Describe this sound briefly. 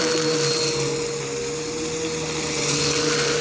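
Bissell upright vacuum cleaner running on carpet with its brushroll spinning against the pile, a steady motor whine with a thin high overtone.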